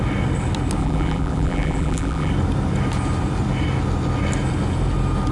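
Vehicle engine idling, heard from inside the cab: a steady low rumble with a few faint ticks over it.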